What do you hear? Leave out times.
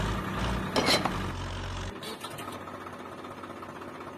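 Tractor engine running.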